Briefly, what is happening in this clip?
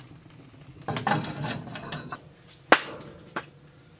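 Metal and wood clattering.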